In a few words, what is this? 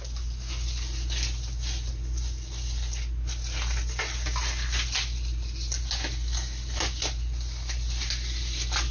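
clicks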